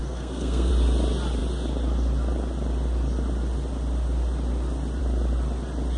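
Kitten purring close to the microphone: a steady low rumble.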